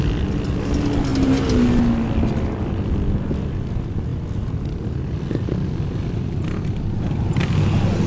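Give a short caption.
Off-road sand rail and quad engines revving hard. Several engines overlap, their pitch rising and falling as they accelerate up the dune, over a steady din of other engines.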